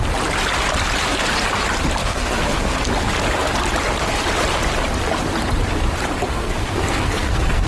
白沙港, Beigan Township - Small port
Sound of the waves, Very hot weather, Small port, Pat tide dock
Zoom H6 XY +Rode NT4